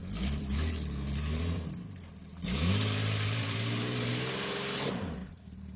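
Lifted SUV's engine revving hard as it works through deep mud: a first rev in the opening two seconds, then a louder one that climbs and holds for a couple of seconds, with a rushing noise over it, before dropping back.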